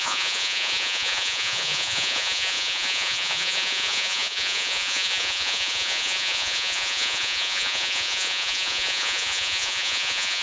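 Chicken pieces deep-frying in a wok of hot oil: a steady sizzle and crackle of bubbling oil, with one sharp click a moment in.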